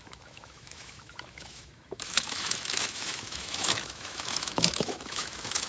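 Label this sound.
dry grass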